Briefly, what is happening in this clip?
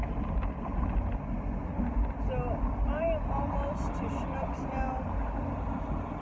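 Steady road and engine noise inside a moving car's cabin: a low, even rumble.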